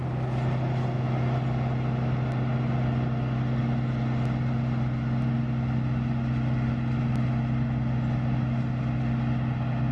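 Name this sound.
combine harvester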